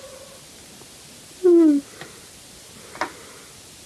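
Maine Coon kitten giving one short meow, falling slightly in pitch, about two seconds in. A brief tap follows about a second later.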